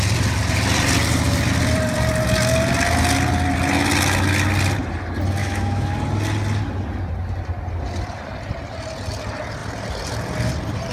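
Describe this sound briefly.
Sprint car V8 engines running laps on a dirt oval. The engine note rises and falls over and over as the cars accelerate and back off, swelling as a car passes close and dropping away as it goes round the far side.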